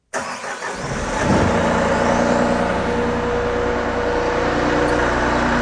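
Wacker Neuson SW20 skid steer loader's engine cranking on the starter and catching about a second in, then running steadily.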